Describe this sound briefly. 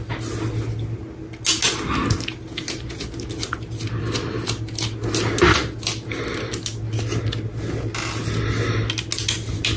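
Small scattered clicks and scrapes of a precision screwdriver turning screws out of a Bambu Lab X1C extruder's plastic housing, with a faint steady low hum underneath.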